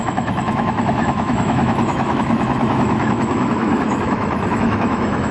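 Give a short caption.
Heavy diesel road-work machinery and dump trucks running steadily.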